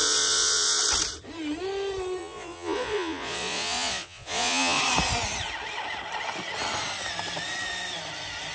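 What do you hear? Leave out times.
Huina RC excavator's small electric motors and plastic-and-metal gearboxes whining as the boom, arm, bucket and turret move, the pitch gliding up and down and cutting in and out as each control is worked.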